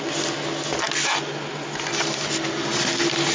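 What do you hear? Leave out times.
Rustling and clicks of a handheld camera being moved and handled.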